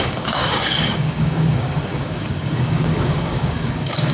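Plastic LED bulb housing being handled and opened by hand: a few light plastic clicks and a short scrape, over a low steady hum.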